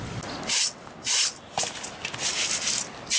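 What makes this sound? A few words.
pan scraping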